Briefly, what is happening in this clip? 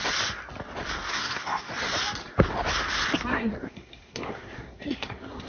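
Footsteps climbing rough stone steps and gravel trail, with scuffs and crunches at each step and faint, indistinct voices.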